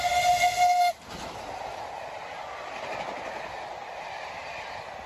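Steam whistle of 35028 Clan Line, a Merchant Navy class steam locomotive, held steadily and cut off abruptly about half a second in. It is followed by the steady rush of the train's coaches running past.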